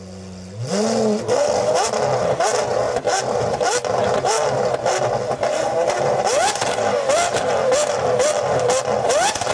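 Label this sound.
car engine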